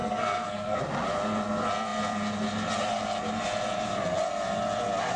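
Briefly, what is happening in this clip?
Twin outboard engines of an offshore racing powerboat running at high speed, a loud steady engine tone that wavers slightly in pitch.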